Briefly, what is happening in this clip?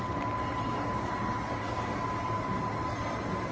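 Steady food-court background noise: an even rumbling hum with a constant high-pitched whine running through it.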